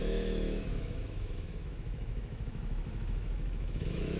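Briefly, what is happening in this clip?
KTM Duke motorcycle engine running under way, its pitch rising and falling several times as the rider accelerates and eases off, with wind buffeting the microphone inside a waterproof camera case.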